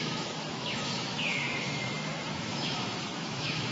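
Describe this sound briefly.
A faint, repeated bird call over quiet outdoor background.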